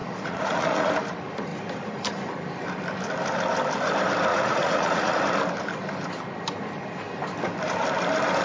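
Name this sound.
sewing machine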